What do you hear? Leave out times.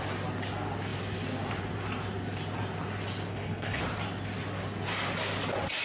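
Armoured fighters shuffling and stepping on a hard floor with faint knocks of armour and shield over a steady hum.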